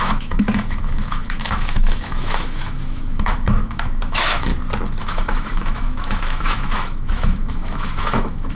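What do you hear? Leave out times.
Retail foil packs of hockey trading cards being torn open, their wrappers ripping and crinkling in a string of irregular crackles.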